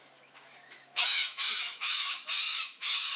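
Long-billed corella screeching: a short call just after the start, then, about a second in, a quick run of about five harsh, raspy screeches.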